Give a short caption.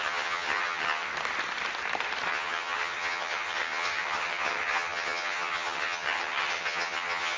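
Audience applauding steadily after a performance.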